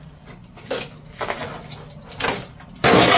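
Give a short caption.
Scattered metal clinks.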